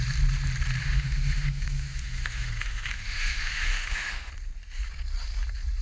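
Skis hissing and scraping over packed snow on a downhill run, with wind rumbling on the action camera's microphone. A longer, louder scrape comes about three seconds in, and the sound drops back after it.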